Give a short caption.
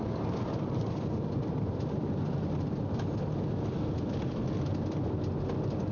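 Motorhome driving along a road: a steady rumble of engine and tyre noise, with a few light clicks.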